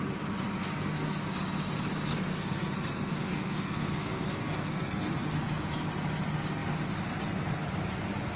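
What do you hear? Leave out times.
Tractor engine running steadily while towing a 1982 Vermeer 605 Super F round baler, with the PTO-driven baler running behind it. A regular light clicking from the machinery repeats throughout.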